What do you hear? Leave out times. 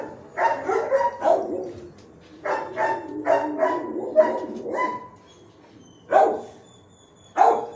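Shelter dogs barking in runs of sharp barks with short quiet gaps between them.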